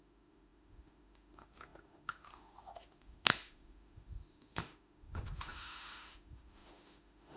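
Small hard plastic toy figurines clicking and knocking as they are handled and put down onto a pile of others, with one sharp click loudest about three and a half seconds in and a brief rustle about two seconds later.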